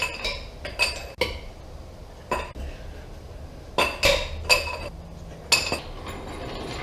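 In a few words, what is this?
lug wrench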